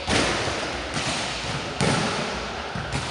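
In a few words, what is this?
ball bounce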